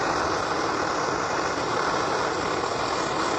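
1952 Rogers military single-burner pressurized liquid-fuel stove burning at full flame, a steady even rush.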